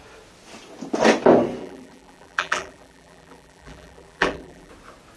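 Scroll saw's upper blade clamp being worked by hand to release the blade, with the saw not running: a few sharp metal clicks and knocks, the loudest pair about one and a half seconds in, two more soon after and one near the end.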